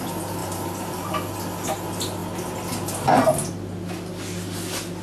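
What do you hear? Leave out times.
Washing up at a stainless-steel kitchen sink: light water sounds and small clinks.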